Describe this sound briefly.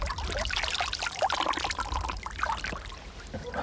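Cupped hands scooping water from a shallow, fast-flowing river, with irregular splashing and water trickling back through the fingers.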